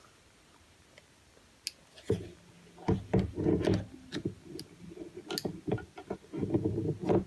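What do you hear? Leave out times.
Clicks, taps and light knocks of a Canon 70D DSLR's plastic body being handled and turned over on a wooden desk during disassembly. A few separate clicks come first.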